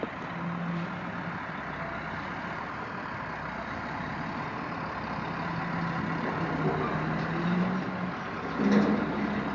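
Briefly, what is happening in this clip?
Heavy diesel truck's engine running steadily while the truck moves slowly, loaded with a 40 ft shipping container.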